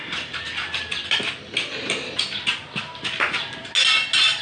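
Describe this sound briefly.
Irregular wet scraping and clicking of hands rubbing and pulling hair off a scalded goat carcass on a tiled floor.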